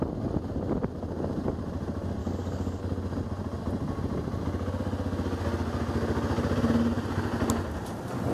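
Motorcycle engine running at a low, steady speed as the bike creeps along at walking pace. Two sharp clicks come near the end.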